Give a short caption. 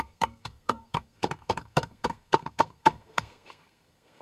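Fast, steady chopping.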